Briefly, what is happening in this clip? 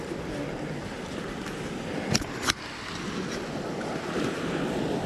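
Ocean waves washing against a rock ledge, with wind buffeting the microphone.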